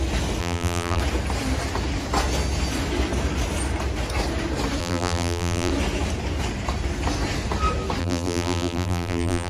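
Freight train hopper cars rolling past close by: a steady rumble of steel wheels on rail with clicking over rail joints, and a brief wheel squeal about eight seconds in.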